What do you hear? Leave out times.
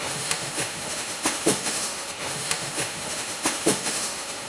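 Irregular dry clicks and crackles.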